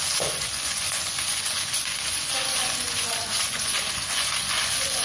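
Rice vermicelli and vegetables sizzling in a hot wok while being stir-fried, with a spatula scraping and tapping against the pan; a sharper tap about half a second in.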